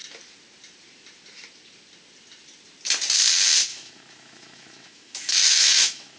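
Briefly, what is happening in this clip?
MIG welder laying tack welds.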